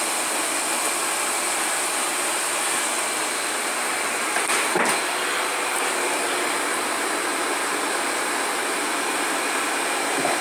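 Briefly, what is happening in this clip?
A steady hiss.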